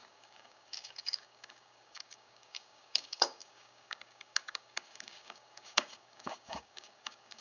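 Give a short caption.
Irregular small clicks and taps of a small Torx screwdriver and fingers on the screws and plastic housing of a BlackBerry 8330 as its four T6 screws are loosened.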